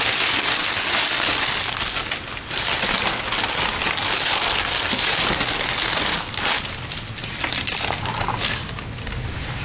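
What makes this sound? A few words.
tissue paper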